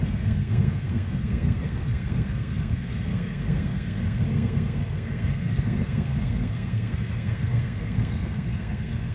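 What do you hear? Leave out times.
Double-stack container freight train rolling through a grade crossing: a steady low rumble of wheels and cars, muffled as heard from inside a car waiting at the crossing.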